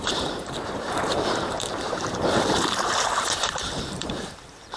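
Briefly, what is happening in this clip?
Footsteps wading through shallow floodwater and mud, sloshing irregularly with each step.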